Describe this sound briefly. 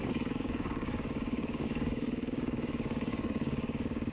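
Beta 500 dirt bike's single-cylinder four-stroke engine running under way, its pitch rising and falling gently with the throttle.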